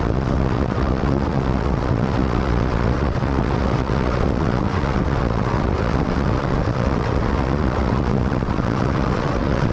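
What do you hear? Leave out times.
Steady road noise of a car driving at highway speed: tyre and wind noise, unchanging throughout.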